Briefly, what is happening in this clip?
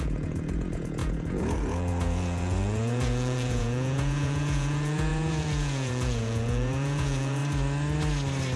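Stihl petrol brush cutter running with a steady note.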